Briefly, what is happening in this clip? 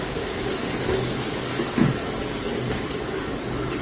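Blended chilli, garlic and onion paste sizzling steadily in hot oil in a wok, just after being poured in to sauté.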